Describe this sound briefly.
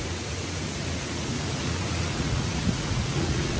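Rainwater cascading down a steel stairway on a container ship in heavy rain.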